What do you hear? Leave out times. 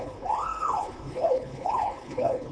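Stepper motors of a vertical plotter driving the laser engraving head from line to line.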